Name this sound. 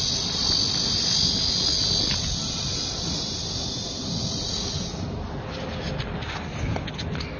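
insects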